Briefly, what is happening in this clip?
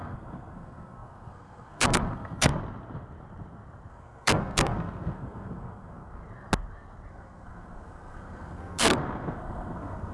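Aerial fireworks shells bursting overhead.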